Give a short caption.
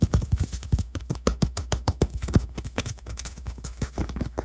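Fast fingernail tapping and scratching on a small handheld object.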